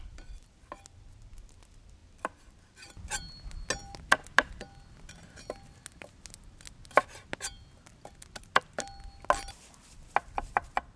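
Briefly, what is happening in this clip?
Large kitchen knife chopping on a wooden cutting board.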